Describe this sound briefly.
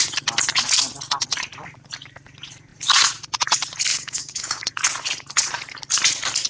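Dry fallen leaves crunching and rustling underfoot in irregular clusters of crackles, as footsteps cross a leaf-strewn dirt path.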